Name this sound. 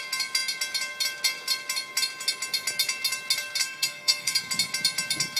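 crossing bell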